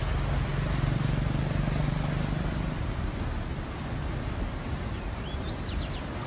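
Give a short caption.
Fast-flowing river floodwater rushing past a bank as a steady, even rushing noise.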